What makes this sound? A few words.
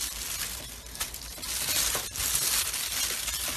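plastic wrap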